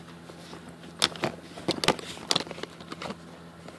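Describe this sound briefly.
Handling noise of a phone held against bedding: irregular clicks, crackles and rustling of fabric as it is moved about, with a steady low hum underneath.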